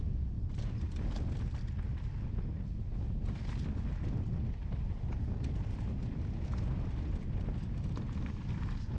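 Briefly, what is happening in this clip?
Ride noise from a helmet camera on an Evil Wreckoning mountain bike descending a loose stone trail: a steady low rumble of wind buffeting and tyres on gravel, with frequent sharp clicks and clatters from the bike and stones.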